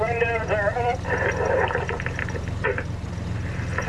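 A diver's voice over a topside diver-communication unit, narrow and tinny, for about the first second, then a rushing, crackly noise through the same unit. Under it all runs the steady low hum of the boat's engine idling.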